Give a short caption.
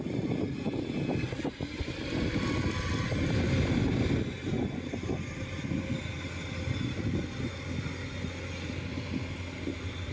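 Engine of a tracked rice-hauling carrier running as it crawls along loaded with sacks of rice.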